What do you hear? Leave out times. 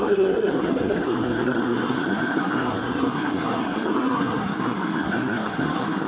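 Daegu Metro Line 2 subway train running at speed through a tunnel: a steady rumble of wheels on rail, with faint steady whine tones above it.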